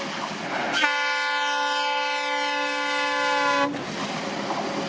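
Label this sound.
passenger train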